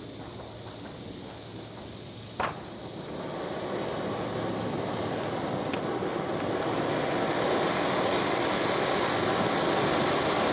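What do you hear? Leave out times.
Zink Supervulkan No. 1 ground fountain firework burning: a steady hissing rush of sparks that grows gradually louder throughout.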